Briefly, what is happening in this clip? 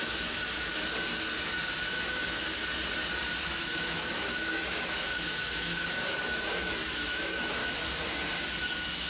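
A few clicks.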